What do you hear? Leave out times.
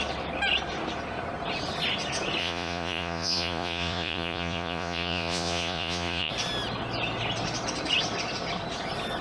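Eurasian coot chicks peeping: many short, high chirps, closely spaced and uneven, over steady background noise.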